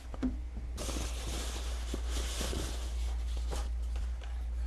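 Tissue packing paper rustling and crinkling as a backup camera is unwrapped and lifted out of its cardboard box, with a few light taps of handling.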